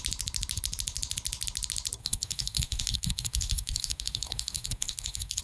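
Mechanical keyboard with Invyr Holy Panda tactile switches being typed on quickly, a steady stream of many keystrokes a second.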